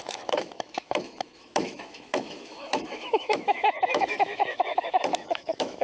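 Hatchet chopping kindling on a wooden log round: a run of sharp, uneven blows that come faster in the second half.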